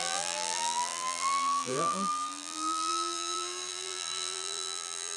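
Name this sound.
electric motor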